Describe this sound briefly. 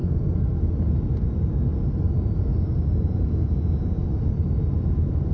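Airbus A330-300 cabin noise as the airliner taxis after landing: a steady low rumble from the engines and airframe, with faint high whines that come and go.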